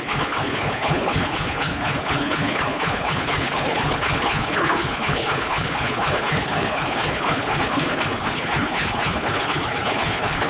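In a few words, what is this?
sawmill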